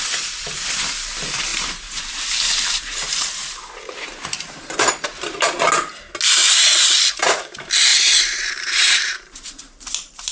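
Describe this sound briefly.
Hand work on a motorcycle's front brake. First come small clicks and scrapes while the caliper pistons are pushed back.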